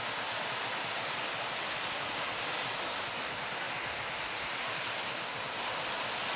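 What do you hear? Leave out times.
Small sea waves breaking and washing up on a sandy beach: a steady rush of surf.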